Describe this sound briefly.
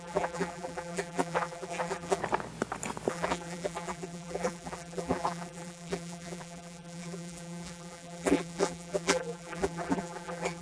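Close-miked wet chewing and mouth smacks of eating very soft, custardy French toast with whipped cream, a steady stream of small clicks.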